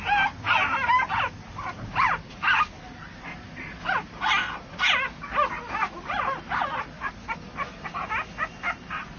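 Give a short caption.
Newborn mastador puppies whimpering and squealing in many short, high-pitched cries.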